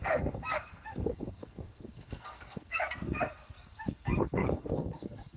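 Search-and-rescue dog giving short, high yelping whines that fall in pitch, in clusters of two or three.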